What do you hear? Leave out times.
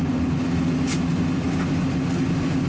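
Boeing 777-200's Pratt & Whitney PW4077 turbofan engine starting and spooling up, heard from inside the passenger cabin.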